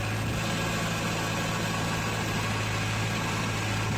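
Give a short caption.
Diesel engines of a JCB 3DX backhoe loader and a Mahindra tractor running steadily, a constant low hum.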